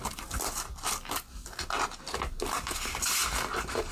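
Crinkling and clicking of polymer banknotes and a clear plastic binder pouch being handled, with irregular sharp crackles and a short rustle a little past the middle.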